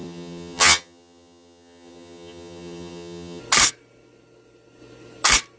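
Tokyo Marui NGRS airsoft electric gun with a Gate Titan control board fired on semi three times, about a second in, near four seconds and about five and a half seconds in. Each trigger pull gives one short, sharp shot of the gearbox cycling once, with no double or burst fire.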